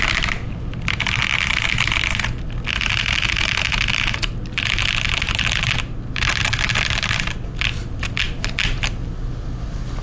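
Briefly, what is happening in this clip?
Typing on a Mode Sonnet mechanical keyboard with lubed Prevail Epsilon switches on an aluminium plate and GMK keycaps.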